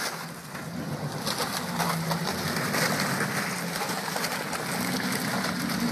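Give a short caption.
Jeep Grand Cherokee's 5.2-litre V8 running at low revs as the truck crawls through a muddy water hole, growing louder as it comes close.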